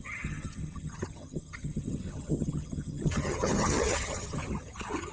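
Water splashing and sloshing, with a louder burst of splashing about three and a half seconds in.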